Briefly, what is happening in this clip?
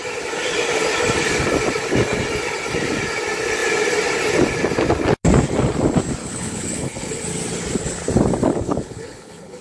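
Hitachi Intercity Express Train passing at speed: rail and wheel noise with a steady multi-tone whine, fading as it runs away.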